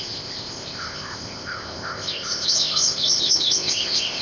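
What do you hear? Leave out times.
Woodland ambience: a steady high-pitched insect drone.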